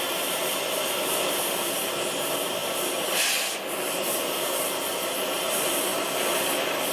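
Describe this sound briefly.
Oxy-fuel cutting torch cutting through rusted steel channel iron: a loud, steady hiss of flame and cutting oxygen with spatter.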